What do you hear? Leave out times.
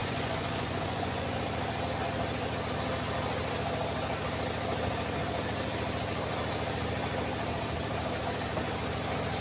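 Engine-driven vertical band sawmill running steadily while a teak log is fed through the blade. The engine and a high cutting hiss go on without a break.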